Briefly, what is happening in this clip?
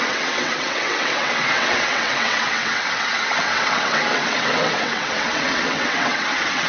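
Distler battery-powered H0 toy train, an E44 electric locomotive model pulling freight wagons, running around the track: a steady whirring of its small electric motor mixed with the rattle of wheels on the rails.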